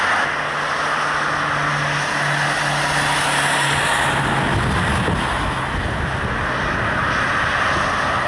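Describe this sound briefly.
Road traffic: motor vehicle engines running and passing.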